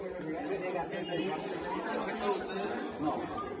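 Several men talking over one another, overlapping speech with no other clear sound.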